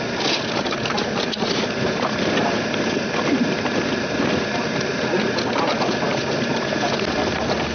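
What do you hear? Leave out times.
Indistinct voices of people chatting in the background, with no one voice up close. A faint, steady high-pitched whine runs underneath, and there are a few light clicks.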